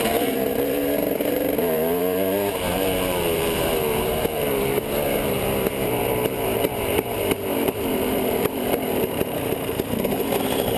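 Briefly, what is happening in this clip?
Dirt bike engine running under way on a trail ride.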